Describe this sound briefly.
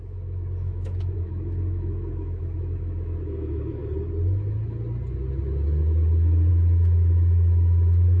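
New Holland T8030 tractor's diesel engine rumbling loudly in the cab while pulling a grain cart.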